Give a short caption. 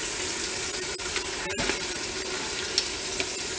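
Chicken pieces sizzling in hot oil in an Instant Pot's stainless steel inner pot on sauté, being seared to brown the skin. Scattered sharp clicks of metal tongs against the pot come through the steady sizzle as the pieces are turned.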